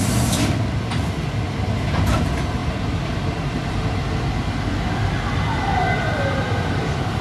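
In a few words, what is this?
electric train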